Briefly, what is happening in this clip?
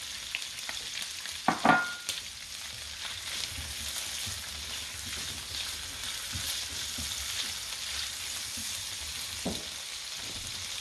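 Shrimp, garlic and cherry tomatoes sizzling in oil in a nonstick frying pan, a steady high hiss.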